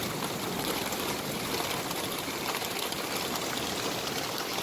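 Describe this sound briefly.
Torrential rain pouring down, a steady dense hiss with many close drop impacts, heard from under a pergola.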